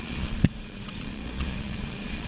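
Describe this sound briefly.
Wake boat's engine running steadily under way, with wind buffeting the microphone and the wake churning behind.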